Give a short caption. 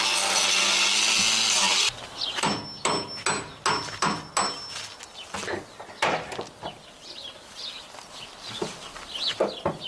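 Angle grinder cutting through the steel side skin of a school bus.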